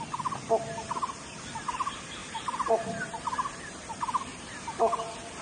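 Wild animal calls in a steady repeating pattern: short trills about twice a second, with a louder, more tonal call about every two seconds.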